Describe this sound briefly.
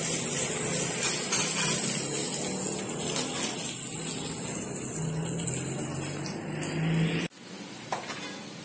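Sisig frying and sizzling in a pan on a gas stove while a spoon stirs it, with scattered clicks and scrapes of the spoon against the pan.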